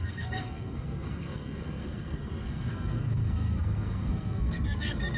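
Steady low rumble of distant road traffic, with a few short high chirps just after the start and again near the end.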